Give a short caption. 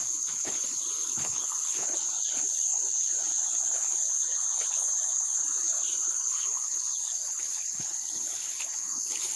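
A steady, high-pitched insect drone, unbroken throughout, with light rustling through tall grass.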